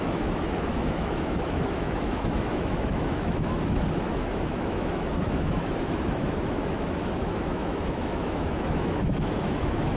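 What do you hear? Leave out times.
Sea surf breaking along a rocky beach: a steady rush of waves.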